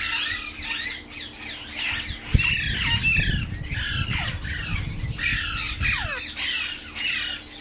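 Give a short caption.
A flock of Alexandrine parakeets calling: a dense, continuous chorus of harsh squawks and screeches, with some calls sliding down in pitch.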